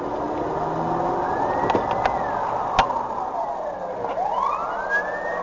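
Ambulance siren wailing, its pitch sweeping slowly up and down, over the steady noise of the car driving, with a few sharp clicks about one and a half and two and a half seconds in.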